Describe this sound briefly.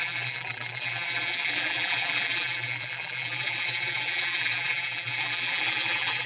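Lindberg HO-scale switcher locomotive running slowly on track, its motor and worn reduction gears whirring over a steady low hum. The whir swells several times, rising and falling in pitch.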